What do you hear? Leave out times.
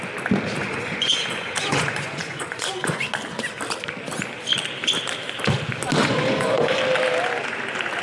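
Table tennis rallies: the celluloid-type ball clicks sharply off the paddles and the table, with a background murmur of voices in the hall.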